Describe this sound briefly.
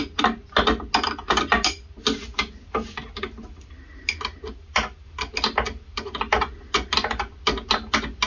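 Small ratchet wrench clicking in quick runs with short pauses as nuts and hydraulic hose fittings are tightened.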